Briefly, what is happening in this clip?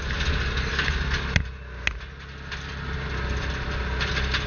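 Crawler dozer's diesel engine running under load, heard from inside the cab, with track clatter and the cracking and splintering of brush and wood as the dozer pushes through.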